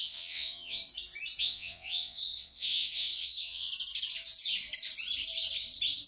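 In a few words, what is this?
goldfinch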